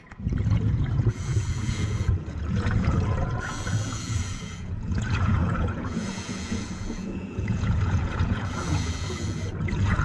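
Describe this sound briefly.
Open-circuit scuba regulator breathing underwater.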